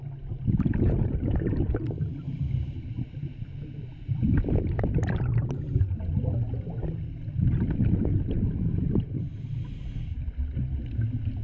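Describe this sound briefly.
Scuba regulator breathing heard underwater.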